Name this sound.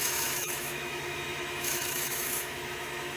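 wood lathe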